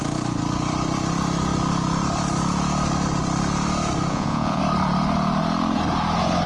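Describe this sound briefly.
Dirt bike engine running while riding along a trail, its pitch rising and falling as the throttle is worked.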